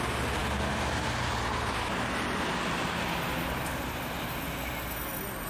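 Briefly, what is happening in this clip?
City road traffic running steadily.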